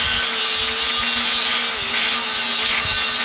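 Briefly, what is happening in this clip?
Electric angle grinder with a thin abrasive cut-off disc cutting into a rusty steel beam: a steady motor whine over a loud grinding hiss.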